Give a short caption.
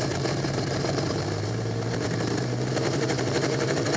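A pulling vehicle's engine, heard close by through its twin upright exhaust stacks, runs at a steady fast idle.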